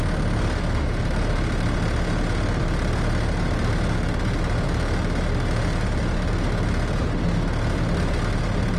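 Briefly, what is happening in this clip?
Class 33 diesel locomotive's Sulzer eight-cylinder engine running steadily, heard from inside the driving cab.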